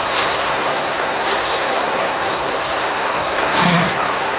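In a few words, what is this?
steam locomotive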